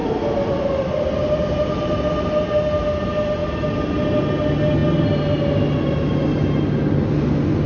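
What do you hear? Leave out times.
Madrid Metro 9000-series electric train pulling into a station: its traction motors whine.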